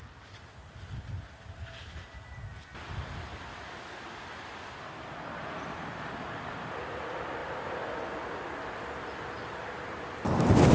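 Wind: low, uneven gusts, then a quiet steady airy hiss. About ten seconds in, strong wind starts buffeting the microphone much louder.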